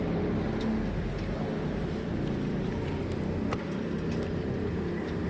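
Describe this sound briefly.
Loud, steady low rumble of street noise, with a few faint clicks.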